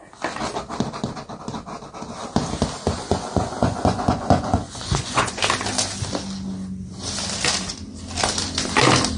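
A cat scrabbling and shifting about in a cardboard box while playing with a ribbon: cardboard and ribbon rustling and scraping in quick irregular bursts, with a sharper knock near the end.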